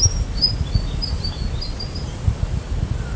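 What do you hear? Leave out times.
Old field recordings of birdsong over a low rumble of recording noise. First a fantail gives a quick run of short, high, thin descending notes.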